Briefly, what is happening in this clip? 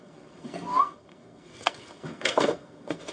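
Cardboard frozen-pizza box handled close to the microphone.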